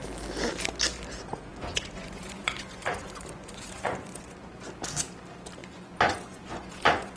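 Close-miked eating sounds: a person chewing braised chicken eaten by hand, a string of short wet mouth smacks and clicks.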